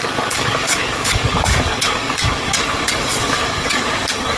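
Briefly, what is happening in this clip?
Stone pestle pounding red chilies and garlic in a stone mortar.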